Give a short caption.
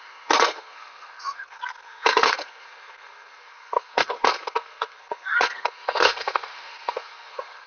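Aerial firework shells bursting: about a dozen sharp bangs at irregular intervals, often in quick pairs, with brief wavering higher-pitched sounds between some of them.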